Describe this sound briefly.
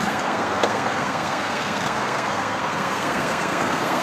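Steady rushing noise of riding a bicycle past road traffic, with cars going by on the road beside the path.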